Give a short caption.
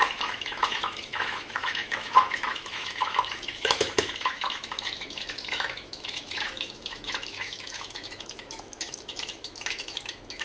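Butter and oil sizzling and crackling in a small stainless saucepan as they heat for the dried-mint topping.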